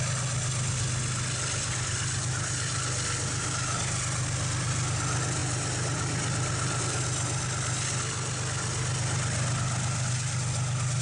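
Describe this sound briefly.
Motorcycle engine running at a steady speed, with wind noise over the microphone.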